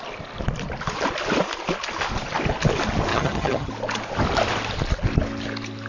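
Water splashing and sloshing as a hooked trout thrashes at the surface in shallow river water, then is scooped into a landing net near the end.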